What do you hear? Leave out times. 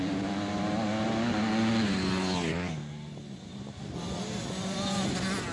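Motocross bikes' engines revving hard as they race past one after another, pitch climbing through each gear and dropping at the shifts, with brief lulls between riders.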